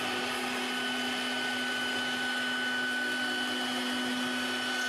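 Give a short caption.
Spindle motor of a 4-axis CNC router running at constant speed while its bit carves a block of foam: a steady whine made of several fixed tones over a noisy hiss.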